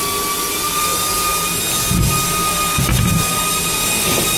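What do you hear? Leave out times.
A motor whirring with a steady whine over a hiss.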